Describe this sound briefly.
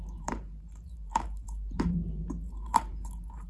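A person chewing and eating a wet chalk paste.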